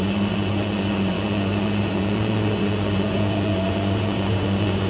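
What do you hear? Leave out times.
AEG Lavamat 76850 front-loading washing machine in its wash phase, drum turning with sudsy water: a steady low motor hum.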